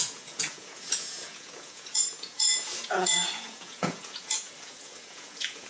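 Chopsticks and spoons clinking and tapping against bowls and the hotpot while eating, scattered light clicks with a cluster of louder, ringing metal clinks about two to three seconds in.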